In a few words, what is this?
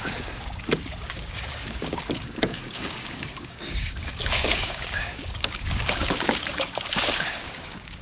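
fish splashing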